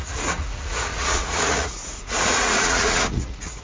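Wooden shelf panel sliding down the grooves of a changing-table frame, a scraping rub that comes in stretches, loudest about two and a half to three seconds in.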